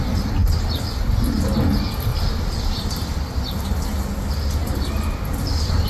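Scattered short, high bird chirps, faint over a steady low background rumble.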